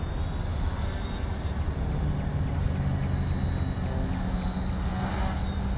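The Addiction RC aerobatic plane's motor and propeller droning from a distance while it hangs nose-up in a hover. A low steady tone comes in about two seconds in and fades near the end, over a constant low rumble.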